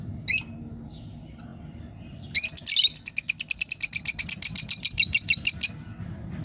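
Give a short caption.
Budgerigars chattering.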